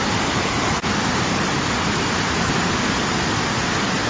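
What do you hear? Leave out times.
Fast mountain river of white water rushing over rocks: a steady, even rush.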